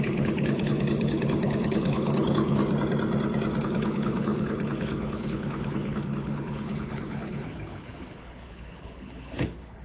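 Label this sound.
RC car motor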